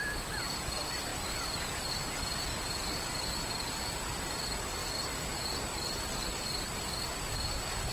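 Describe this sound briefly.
Shallow river running over stones, a steady rushing flow. Over it comes a steady, high, fast-pulsing chirring.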